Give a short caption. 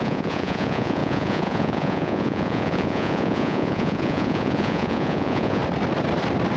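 Motorcycle riding at highway speed: steady wind rushing over the microphone, mixed with the bike's engine and road noise.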